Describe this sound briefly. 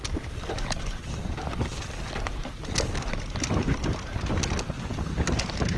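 Wind buffeting the camera microphone as a Commencal Meta V4 mountain bike descends a forest dirt trail, with the tyres running on dirt and frequent clatter and knocks from the bike over roots and ruts.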